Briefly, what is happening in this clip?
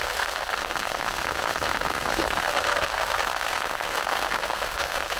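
Steady rain pattering on an umbrella and on the lake water, a dense crackling hiss with no let-up.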